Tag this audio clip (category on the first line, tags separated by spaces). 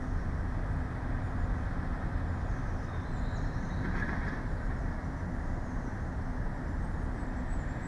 Soundscapes > Nature
alice-holt-forest artistic-intervention data-to-sound Dendrophone field-recording natural-soundscape nature phenological-recording raspberry-pi sound-installation weather-data